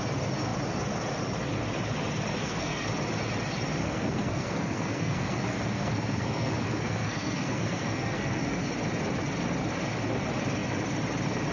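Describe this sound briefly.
Sikorsky S-64 Skycrane heavy-lift helicopter hovering low overhead: a steady, loud rush of rotor and turbine noise with a thin high whine over it.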